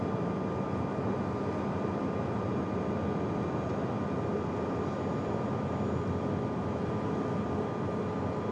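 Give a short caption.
Steady cabin noise inside a Challenger business jet in cruise: an even rush of airflow and engine noise with a constant high whine over it.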